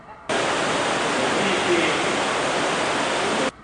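Rushing water in a spa pool, a loud, steady, even noise that starts suddenly about half a second in and cuts off abruptly near the end.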